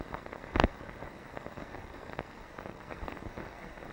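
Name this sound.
film noise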